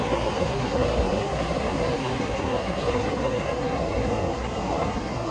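Electric commuter train running along the track past a level crossing, a steady rumble with a held tone, easing off toward the end as it moves away.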